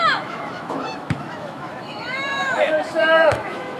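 High-pitched shouted calls from players on a soccer field, several short cries in bursts. Two sharp knocks are heard, about a second in and near the end.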